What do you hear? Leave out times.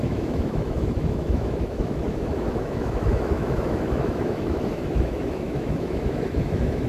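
Baltic Sea surf breaking and washing up a sandy beach: a steady rush of waves with a low rumble underneath.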